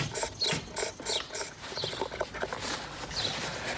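Handling noise: irregular small clicks and rubbing as the old paper oil-filter element is worked out of its plastic housing cap, with paper towel rustling against it near the end.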